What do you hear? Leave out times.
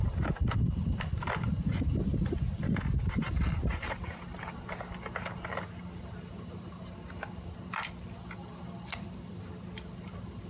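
Handling noises from a diecast toy rear-loader garbage truck and its toy carts: small plastic and metal clicks and scrapes as the hopper parts and carts are moved.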